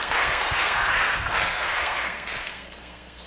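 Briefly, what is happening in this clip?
A congregation clapping.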